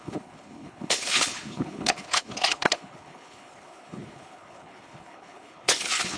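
Bolt-action precision rifle fired twice, about five seconds apart, each shot trailing off briefly. About a second after each shot come a few quick clacks of the bolt being worked to chamber the next round.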